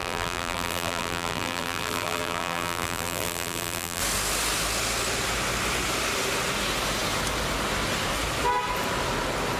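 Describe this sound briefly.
City road traffic: a steady low rumble of vehicle engines and tyres, with a few short car horn toots.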